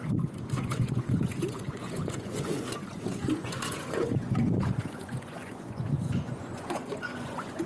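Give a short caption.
Swimming-pool water sloshing and splashing as people wade and move through it, with scattered small knocks.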